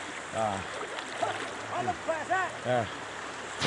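Floodwater flowing and rushing steadily around a person wading through it, with short grunts and exclamations from the wader. A sudden loud burst near the end.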